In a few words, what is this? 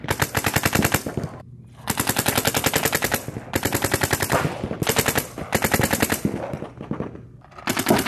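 paintball marker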